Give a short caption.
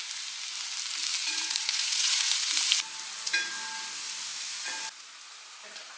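Sliced onions, green chillies and curry leaves sizzling in hot coconut oil in a metal uruli, with ginger-garlic paste just added and being stirred in. There are a few sharp knocks.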